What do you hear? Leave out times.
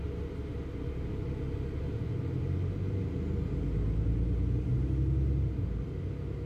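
LiAZ-6213.65 articulated diesel city bus heard from inside the cabin while driving: a continuous low engine and road rumble that swells and eases as it pulls away and slows.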